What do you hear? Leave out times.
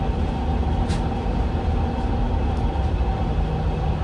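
Steady machinery hum of a powered-up Airbus A350 cockpit: the ventilation and avionics cooling fans running, with a steady mid-pitched tone over a low rumble.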